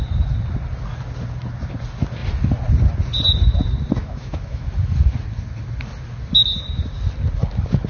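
Wind buffeting the microphone outdoors, a steady low rumble with scattered small knocks. Three short high-pitched tones sound about three seconds apart, one right at the start, with a louder knock at the last of them.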